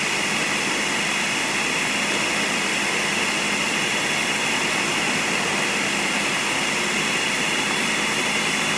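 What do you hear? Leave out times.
Countertop blender with a 72-ounce pitcher running steadily at high speed, chopping a thick load of bell peppers, red onion and garlic into a green seasoning paste.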